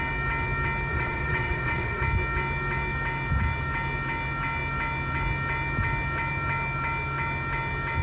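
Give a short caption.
Level crossing warning bell ringing steadily over the low, steady sound of an approaching diesel locomotive's engine.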